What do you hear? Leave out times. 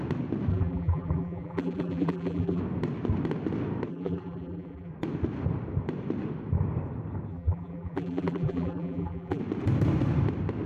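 Aerial fireworks display: a steady run of shell bursts and crackling stars.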